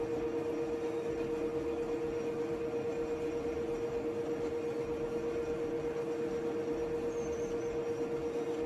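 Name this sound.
lathe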